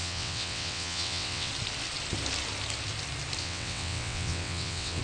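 Chopped chili, tomato, garlic and shallot stir-frying in oil in a wok, sizzling with a steady fine crackle over a low hum.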